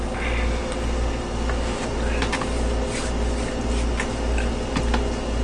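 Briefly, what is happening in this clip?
Steady machine hum with an evenly pulsing low rumble underneath and a few faint clicks and taps.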